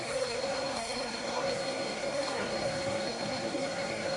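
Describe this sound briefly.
Metal lathe running with its spindle turning at a steady speed: an even mechanical whine over a hiss of machine noise.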